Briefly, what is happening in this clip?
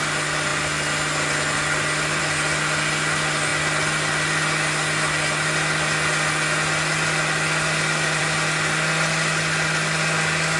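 Electric countertop blender running steadily, its motor humming at an even pitch as it beats eggs, sugar and margarine into a cake batter.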